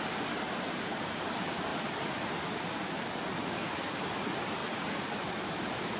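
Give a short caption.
Koshi River in flood at danger level, its muddy water rushing in a steady, unbroken roar of flowing water.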